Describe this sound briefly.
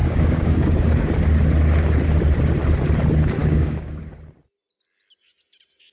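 Small motorboat under way: a steady low engine drone mixed with rushing wind and water.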